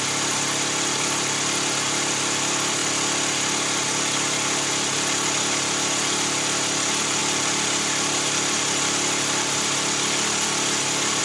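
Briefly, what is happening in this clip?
Honda CB400D Super Hawk III's air-cooled parallel-twin engine idling steadily through an exhaust the owner calls nearly straight-piped.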